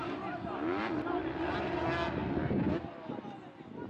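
Voices of players calling out across an outdoor football pitch over a steady low rumble.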